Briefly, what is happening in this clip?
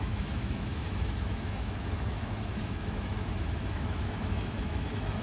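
Freight cars of a manifest train rolling past: a steady low rumble of steel wheels on rail, with a few brief, faint wheel squeals.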